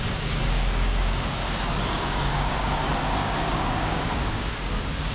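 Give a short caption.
Road traffic from a busy multi-lane road.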